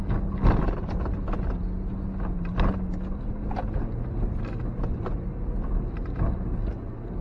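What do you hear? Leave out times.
Suzuki X-90's 1.6-litre four-cylinder petrol engine running, heard from inside the cabin as the car drives over a rough, stony track, with frequent sharp knocks and clatter from the car jolting over bumps.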